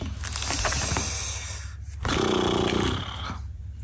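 Photocards and plastic binder sleeves rustling with light clicks as the cards are handled, and a low drawn-out hum lasting about a second near the middle.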